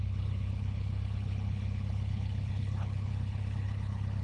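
Alfa Romeo 1600 Duetto's twin-cam inline four-cylinder engine idling steadily as it warms up after a cold start.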